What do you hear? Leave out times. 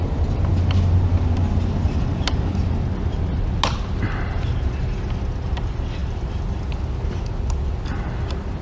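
Hand tool working two bolts loose at a motorcycle handlebar.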